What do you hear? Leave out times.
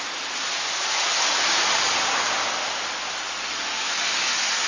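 Heavy rain falling with a steady hiss.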